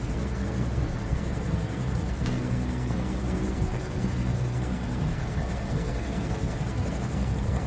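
Green coloured pencil scratching across drawing paper as it sketches, faint and steady.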